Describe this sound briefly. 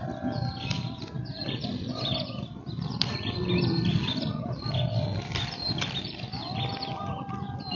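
Birds chirping over the rustle of chili plant leaves and small snaps as green chilies are picked by hand.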